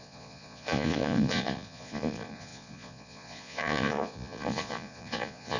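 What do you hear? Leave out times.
Raw potato slices tipped off a wooden chopping board and clattering into a stainless steel steamer pot in several separate bursts, the loudest first.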